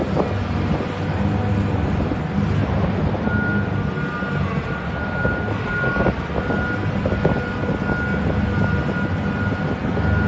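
Engine of a small machine running steadily at the bottom of a deep shaft, a low hum with a few knocks, and a thin steady whine that comes in about a third of the way through and stops near the end.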